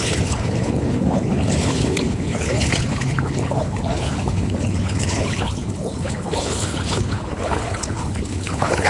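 Kayak paddle strokes dipping and splashing in the lake water every second or two, over a steady low rumble of wind on the microphone.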